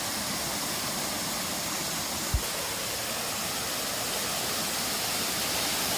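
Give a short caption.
Small waterfall heard close up.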